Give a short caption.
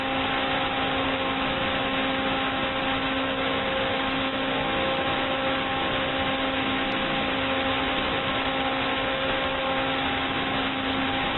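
Steady static hiss with a constant electrical hum, unchanging throughout. This is the empty audio channel of an analog FPV video link as recorded by the DVR, and it does not follow the quad's flight.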